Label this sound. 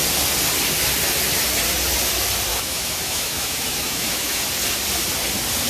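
waterfall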